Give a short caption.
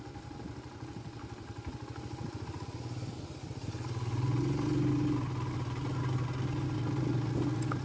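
Royal Enfield Himalayan's 411 cc single-cylinder engine running under way on a rough dirt track, with wind and chassis clatter.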